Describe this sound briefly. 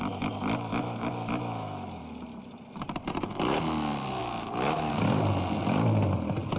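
Motorcycle engines revving up and down in repeated surges.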